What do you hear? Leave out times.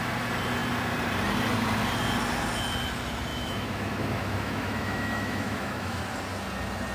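Heavy diesel trucks and earth-moving machines running, a steady engine hum with the engine note rising and falling as they work.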